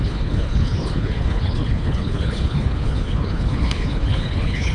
醉月湖, National Taiwan University - Bird sounds and Goose calls
At the university, Bird sounds, Goose calls, pigeon